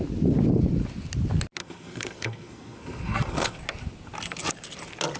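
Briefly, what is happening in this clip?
A bunch of keys on a ring jangling and rattling, with short metallic clicks as a key works the lock of a pickup's bed storage vault.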